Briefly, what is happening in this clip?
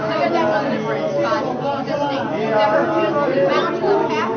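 Many voices praying aloud at once in a large hall, overlapping into a steady, unintelligible murmur of speech.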